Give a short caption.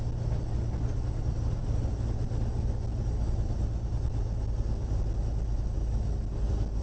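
Semi truck's diesel engine running while driving, heard from inside the cab.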